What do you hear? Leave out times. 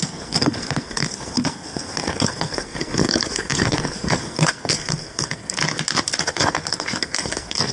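Footsteps crunching on packed snow in boots fitted with ice creepers.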